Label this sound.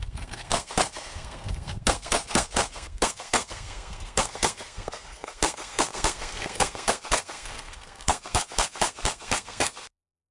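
handgun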